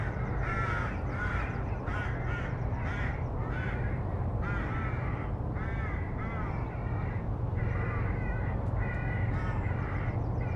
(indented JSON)
{
  "title": "Monasterboice Cemetary and High Crosses, Co. Louth, Ireland - The Sunken Hum Broadcast 128 - Crows at Monasterboice High Crosses and Round Tower - 8 May 2013",
  "date": "2013-05-07 15:41:00",
  "description": "We stopped by to see the high crosses at Monasterboice. The crow babies were calling for food all around. I sat down inside the ruins of an old church to record them. Later, when I told my friend about it, she said I'd been sitting just next to her dad's grave.\nThis is the 128th Broadcast of The Sunken Hum, my sound diary for 2013.",
  "latitude": "53.79",
  "longitude": "-6.42",
  "altitude": "101",
  "timezone": "Europe/Dublin"
}